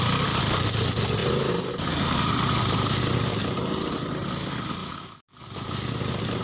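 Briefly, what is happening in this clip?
Motor scooter engine running steadily with a fast, even beat, briefly rising and falling in level.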